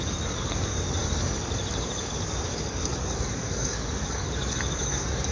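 Insects trilling steadily in the grass: a high continuous chorus with a fast pulsing trill beneath it, over a low rumble.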